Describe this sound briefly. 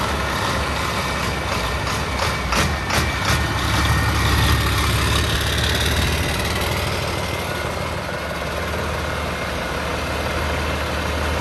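International MaxxForce DT 7.6-litre turbocharged inline-six diesel engine running at idle on a test run, a steady low diesel idle.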